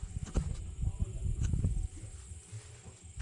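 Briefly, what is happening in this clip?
Wind rumbling on the microphone, with a few sharp clicks and knocks as a hard plastic case is handled and lifted off its metal mounting bracket.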